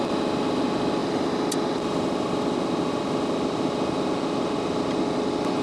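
Steady whir of an electric fan or air blower running at a constant speed, with one faint tick about two seconds in.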